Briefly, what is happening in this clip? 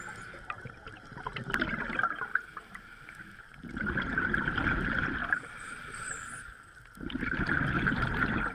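Scuba diver breathing through a regulator underwater.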